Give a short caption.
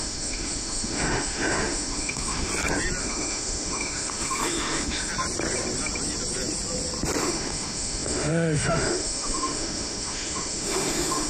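Steady, faint high-pitched chirring of insects.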